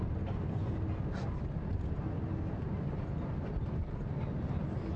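Steady, loud low rumble of a moving vehicle heard from on board, with no clear changes.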